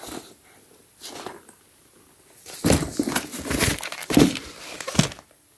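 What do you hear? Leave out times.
Sneakers being handled by hand: rustling and scuffing of shoe material, with a few sharp knocks as shoes are set down or bump each other.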